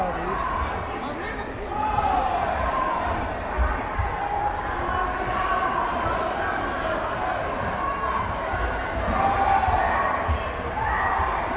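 Indistinct voices echoing around a large sports hall, with a few sharp clicks and dull low thumps.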